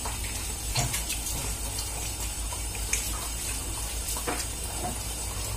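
Kitchen tap running faintly while hands are washed with soap under it, with a few light clicks and knocks. The water stops at the very end.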